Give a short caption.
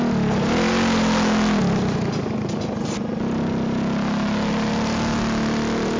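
Minibike's small single-cylinder engine running under race throttle.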